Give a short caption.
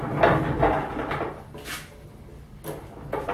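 A long steel piano hinge being handled and set against the edge of a plywood cabinet.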